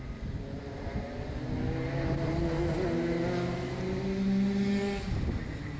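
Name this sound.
kart engine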